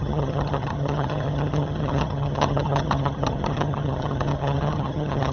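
Car running along a dirt road, heard from inside the cabin: a steady engine and tyre noise with frequent small clicks and knocks.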